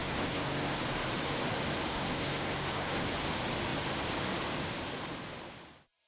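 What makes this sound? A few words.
waterfall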